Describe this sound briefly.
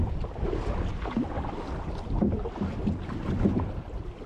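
Kayak paddle strokes dipping and splashing in river water, irregular and ongoing, with wind rumbling on the microphone.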